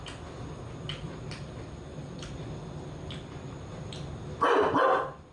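A dog barks twice in quick succession near the end, two short loud barks over a faint background with light ticking.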